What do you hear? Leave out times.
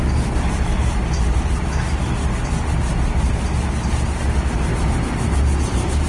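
Close rubbing and brushing of a hand stroking a ginger tabby cat's fur near the microphone, over a steady low rumble.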